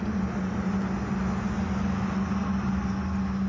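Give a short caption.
A vehicle travelling along a highway, heard from on board: a steady low drone with road and wind noise.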